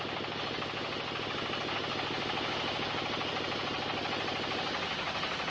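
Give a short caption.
Large belt-driven band sawmill running steadily with a fast, knocking pulse while its blade saws lengthwise through a big log.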